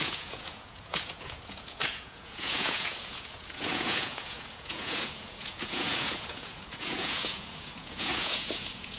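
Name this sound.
rake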